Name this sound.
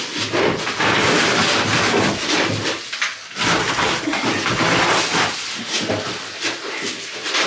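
foil insulation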